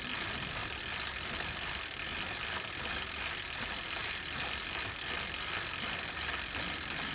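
Bicycle freewheel ratcheting: a dense, steady run of fine clicks.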